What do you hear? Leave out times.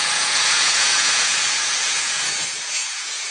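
Maktec handheld circular saw cutting across the ends of a row of wooden slats: a few knocks.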